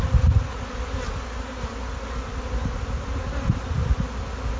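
A honeybee swarm buzzing, a steady hum of many bees flying around the cluster on the tree. A few low thumps on the microphone come in the first half-second and again near the end.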